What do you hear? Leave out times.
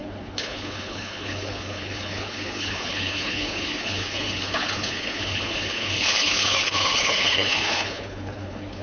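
Cordless drill running as its bit bores into the toe of a leather sneaker, in two long runs of whining motor sound.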